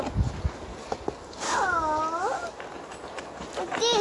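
A single drawn-out pitched call, about a second long and a little before halfway, its pitch dipping and then rising again. A few light clicks come before it.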